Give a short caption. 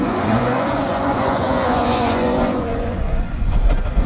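Drift cars sliding: engines revving up and down with bursts of tyre squeal and skidding.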